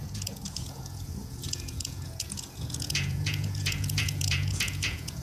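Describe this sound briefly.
A dog chewing roasted chestnuts.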